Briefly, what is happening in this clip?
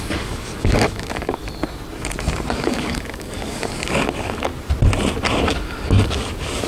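A hand-held covering iron pressed and slid along the edge of a foam wing, the laminating film faintly rustling and crinkling under it, with a few sharp taps.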